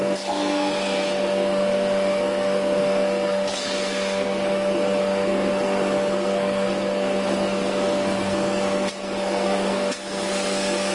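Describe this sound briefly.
A CNC router with an automatic suction-cup sheet loader running: a steady machine drone with a constant hum. A few short hisses of air break through it.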